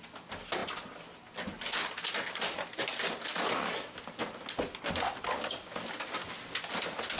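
A front door opening and someone coming in with a cardboard box: a string of irregular knocks, clicks and rustling in a small hallway.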